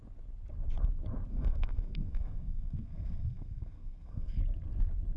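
Water sloshing and splashing close to an action camera, with a heavy low rumble and scattered short splashes.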